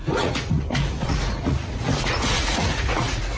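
Rustling and irregular clicks and knocks of an overstuffed hard-shell suitcase being pressed down to shut it, starting a moment in, with one sharper click about two and a half seconds in.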